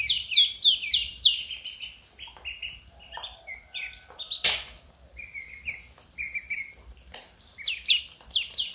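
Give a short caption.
A pet otter chirping: rapid runs of short, high squeaks, repeated over and over.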